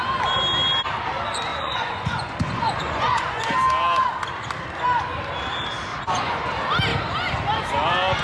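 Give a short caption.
Indoor volleyball play in a large hall: sharp ball hits and shoe squeaks on the court over a steady din of shouting players and spectators.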